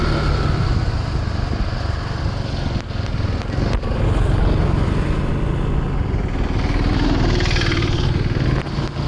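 Motorcycle engine running steadily while under way, a low hum under a broad rush of road and air noise; a brighter hiss swells briefly about seven and a half seconds in.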